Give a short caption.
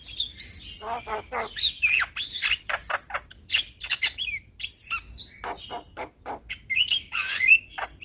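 Young Javan myna (jalak kebo) singing nonstop: a rapid, varied jumble of harsh squawks, sharp clicks and short whistled notes that slide up and down.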